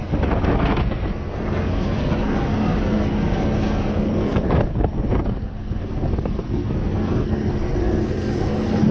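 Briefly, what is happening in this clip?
Wind buffeting the microphone over the steady drone of a boat's outboard motor as the boat runs across open water.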